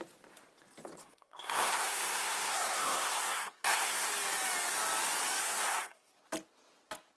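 Electric chainsaw cutting into a log in two runs of about two seconds each, its motor whine dipping and rising in pitch as the chain bites, and falling silent between and after the cuts. A few sharp single knocks follow near the end.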